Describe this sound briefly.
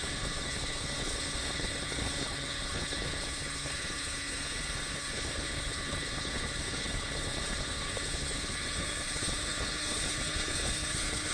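Powered paraglider trike's engine and propeller droning steadily in flight.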